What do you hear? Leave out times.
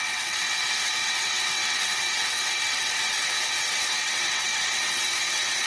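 Milling machine running steadily.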